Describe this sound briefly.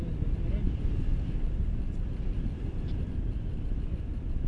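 Airflow buffeting the camera microphone during a tandem paraglider flight, a steady low rumbling rush of wind.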